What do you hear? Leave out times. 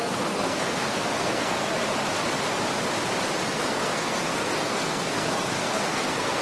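Fast mountain river rushing over boulders in white-water rapids: a loud, steady wash of water noise without a break.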